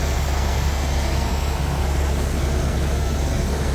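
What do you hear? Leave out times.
Tour helicopter in flight: steady, loud engine and rotor noise with a strong low hum.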